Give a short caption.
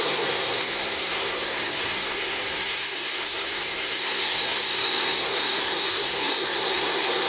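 Behotec J66 model jet turbine running on a test stand: a high whine over a steady rushing exhaust.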